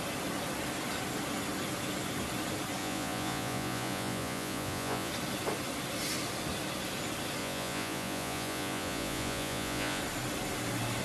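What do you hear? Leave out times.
Hydraulic multi-spindle vertical drilling machine (SEMAC SMBL-206, 16 vertical drill spindles) running steadily with a dense whir and hiss, broken by a few short sharp knocks.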